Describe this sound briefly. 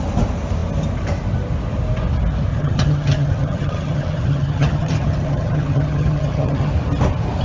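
Articulated electric tram rolling slowly past: a steady low rumble of wheels on rail, with a few sharp clacks.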